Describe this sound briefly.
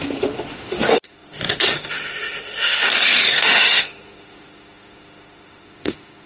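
Bicycle bottom bracket facing tool being handled: a few sharp metallic clicks and taps from the tool and its handle.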